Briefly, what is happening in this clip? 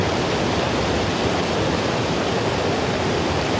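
Shallow river water rushing steadily over rock slabs and small rapids.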